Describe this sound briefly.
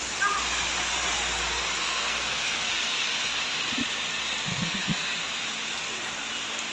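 Steady heavy rain pouring onto a wet city street and rooftops.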